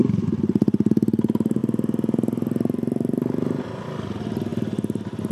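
Small motorcycle engine running past on a dirt track, its even firing pulses loudest at first and fading away over about four seconds as the bike rides off.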